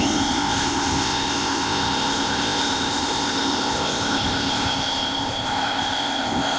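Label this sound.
blender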